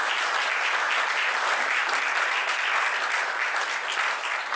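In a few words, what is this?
applause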